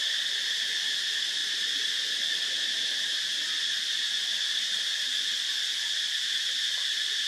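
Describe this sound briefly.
Steady, high-pitched insect chorus.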